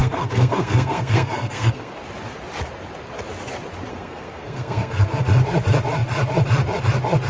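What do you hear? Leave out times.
Small hand saw cutting through a dry, weathered log in quick back-and-forth strokes.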